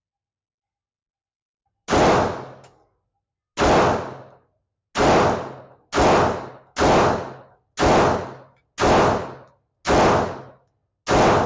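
Walther Q5 Match Steel Frame Pro 9mm pistol firing ten single shots at a slow, even pace of about one a second, each shot loud and sharp with a brief echo trailing off.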